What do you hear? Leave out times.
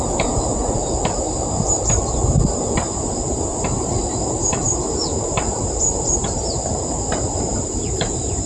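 Steady high-pitched drone of insects.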